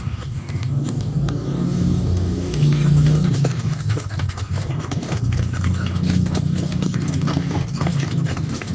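Liquid organic fertilizer pouring in gulps from a tilted plastic jerrycan and splashing into a tub of water. A steady low engine-like hum runs underneath.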